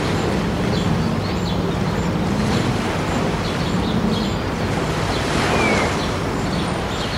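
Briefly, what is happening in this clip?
Steady outdoor ambience: an even background noise with a low hum, and small birds chirping faintly now and then.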